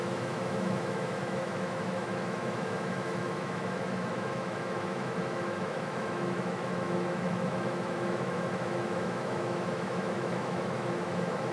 Neringos Lighthouse, Lithuania - Lighthouse Window
Recordist: Saso Puckovski. Close to the lighthouse maintenance room window. Random tourists walking around. Recorded with ZOOM H2N Handy Recorder.